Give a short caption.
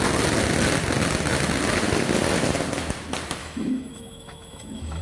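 Strings of firecrackers going off in a rapid crackle of bangs.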